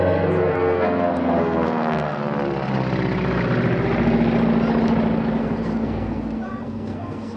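Beech C-45 Expeditor's twin Pratt & Whitney R-985 radial engines and propellers droning in a low pass overhead. The pitch drops as it goes by, then the sound fades as the aircraft climbs away.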